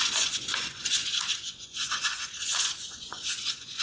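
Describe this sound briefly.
Kraft paper rustling and crinkling as it is folded and creased by hand, with occasional sharp crackles as folds are pressed flat.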